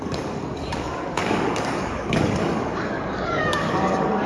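Badminton racket strikes on a shuttlecock in a rally: about five sharp cracks, the loudest about one and a half seconds in, with a dull thud about two and a half seconds in, against the echoing din of a sports hall.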